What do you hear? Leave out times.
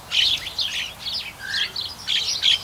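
A flock of sparrows chirping without a break: many quick, high chirps overlapping one another.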